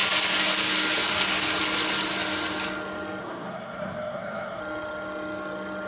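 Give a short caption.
KATO N-scale model of a Tobu 50070-series electric train running along the track.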